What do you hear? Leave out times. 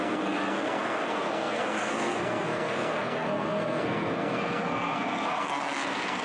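A pack of street stock race cars running at speed around an oval track, their engine notes rising and falling as they come through the turns and pass.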